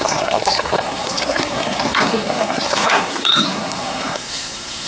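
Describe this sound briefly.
Kitchen cooking sounds: scattered sharp clinks of utensils against dishes over a steady hum.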